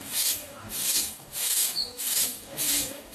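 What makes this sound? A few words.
broom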